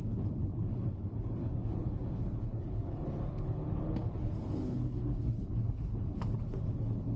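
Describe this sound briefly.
BMW F30 330i's turbocharged four-cylinder engine and tyre noise heard inside the cabin while driving, with a steady low hum and the engine's pitch rising and falling several times as it accelerates and eases off.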